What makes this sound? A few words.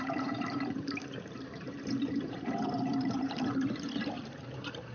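bathwater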